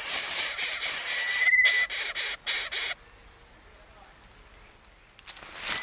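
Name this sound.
bird nestling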